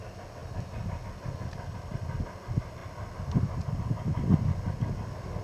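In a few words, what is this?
steam locomotive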